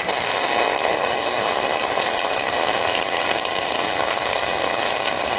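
MIG welder arc on a steel truck frame, a steady crackling hiss as a continuous weld bead is run. It starts a moment in and cuts off shortly before the end when the trigger is released. This is the solid weld joining a new rear frame section after tack welds.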